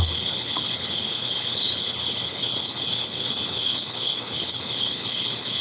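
Crickets chirping in an even, steady rhythm, a little under two chirps a second, over a continuous high trill.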